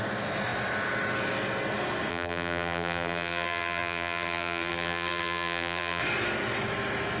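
Bobcat skid-steer loader running hard, its engine and hydraulics making a steady loud drone with a whine over it that grows a little louder about three seconds in.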